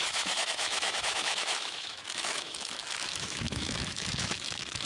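Lay's potato chips crackling and crunching as they are poured from opened packets onto a large metal tray, a dense patter of small crisp clicks that comes in waves.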